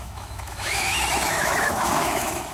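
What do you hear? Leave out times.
Electric RC monster truck driving on snow.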